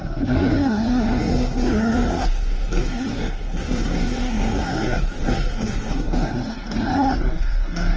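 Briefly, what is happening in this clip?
Enduro motorcycle engine revving up and easing off again and again as it is ridden hard through a cross-country test. The pitch rises and falls in repeated sweeps.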